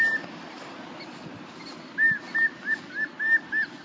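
Prairie dog giving its repeated chirping bark, a series of short high calls: one just after the start, then a run of six about three to four a second from around two seconds in. A repeated bark series like this is the prairie dog's alarm call.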